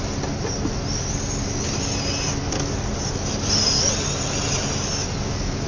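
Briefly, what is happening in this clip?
Radio-controlled late model race cars whining at a high pitch as they circle a small oval, the pitch rising and falling as they speed up on the straights and slow for the turns.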